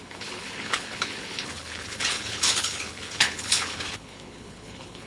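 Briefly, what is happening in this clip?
Instant ramen noodles cooking in a glass saucepan over a gas burner, a steady bubbling hiss.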